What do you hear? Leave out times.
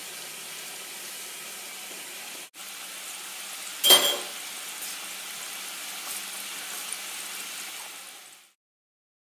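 Mutton curry simmering in a steel pot, a steady bubbling hiss as the meat cooks until soft.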